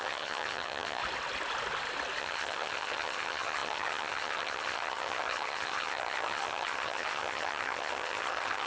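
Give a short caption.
Steady rushing of a shallow stream flowing over rocks.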